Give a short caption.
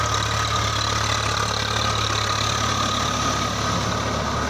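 Swaraj 855 FE tractor's three-cylinder diesel engine running steadily under load while it pulls a Shaktiman rotavator through wet paddy mud.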